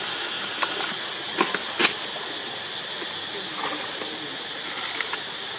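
Outdoor ambience: a steady high hiss with a scattered handful of light clicks and taps, the sharpest about one and a half seconds in, as monkeys shift about on stone and dry leaves.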